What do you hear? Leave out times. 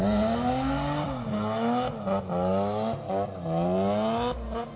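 Car engine revved hard up and down over and over, with stretches held at high revs, as the car spins donuts with its wheels spinning and throwing up smoke and dust.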